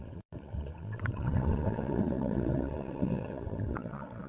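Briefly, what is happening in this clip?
Muffled underwater noise heard through a waterproof camera housing: a steady low rumble of water movement with gurgling bubbles and small clicks, swelling and easing irregularly.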